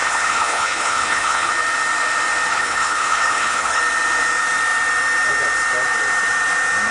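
Handheld heat gun blowing steadily: an even rush of air with a constant high whine, blown across wet countertop epoxy to move and flow the colours.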